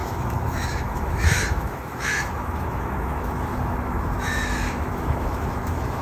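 A bird calling outdoors: three short calls, two close together about one and a half seconds in and one more a couple of seconds later, over low background rumble.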